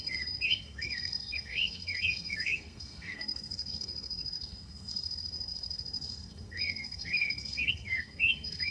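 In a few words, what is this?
thrush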